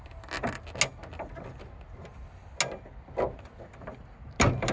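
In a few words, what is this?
car hood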